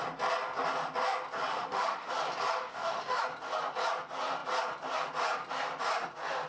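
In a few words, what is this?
handsaw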